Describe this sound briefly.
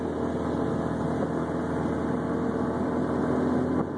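Small engine of a three-wheeled scooter car running as it drives along, with wind on the microphone.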